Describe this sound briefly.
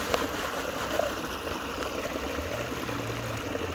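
Water running and trickling steadily, the sound of a leak through a beaver dam that the beaver is working to plug.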